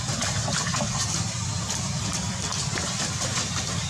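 Water splashing as young monkeys run and chase through a shallow puddle: a quick scatter of short, sharp splashes over a steady low hum.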